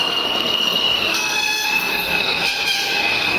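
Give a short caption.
New York City subway train of R160A and R160B cars rolling through an underground station without stopping: a steady rumble of wheels on rail, with a high squeal that holds and jumps between two close pitches.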